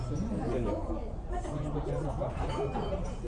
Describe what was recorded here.
Very busy restaurant on a sunny sunday afternoon.